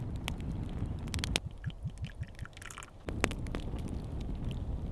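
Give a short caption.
Wood campfire crackling, with sharp pops scattered irregularly throughout over a steady low rumble.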